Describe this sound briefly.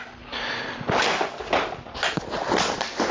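Bugaboo Ant compact stroller being lifted upright after unfolding: a handful of sharp clicks and knocks from its frame and wheels, with rustling handling noise between them.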